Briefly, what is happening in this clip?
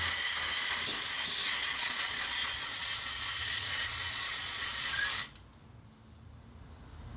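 Compressed air hissing from an air hose into a motorcycle tyre as it is inflated.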